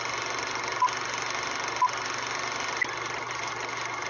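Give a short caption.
Film projector running steadily with a whirring hum, under a film countdown.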